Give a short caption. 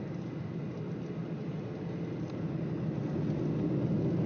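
Boeing 747 jet engines and the rush of the landing rollout heard from inside the cabin.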